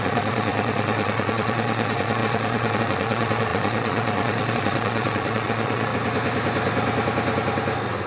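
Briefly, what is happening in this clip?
1986 Honda Spree's 50cc two-stroke engine cold-started with the kickstarter: a few knocks.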